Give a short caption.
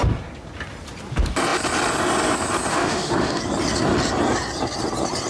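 Steel grill drawer of a wood-burning camp stove-oven pushed shut.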